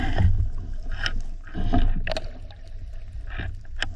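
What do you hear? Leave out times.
A motorboat's engine and propeller heard underwater as a steady drone with a hum.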